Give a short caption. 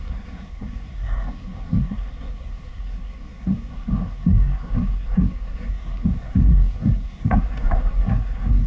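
Irregular low knocks and bumps on a fishing kayak over a steady low rumble of water and wind, while a small fish is brought aboard.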